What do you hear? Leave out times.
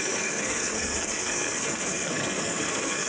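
The MIG welding arc of a six-axis robotic welder, burning steadily along a steel frame joint as a continuous, even hiss.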